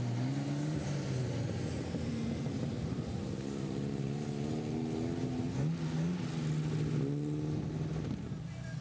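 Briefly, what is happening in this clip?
Car engines revving and accelerating away, the pitch climbing and falling again and again as they pull through the gears.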